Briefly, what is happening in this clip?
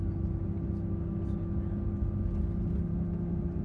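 Inside an intercity bus on the move: steady engine and road rumble, with the engine's tones slowly rising and falling.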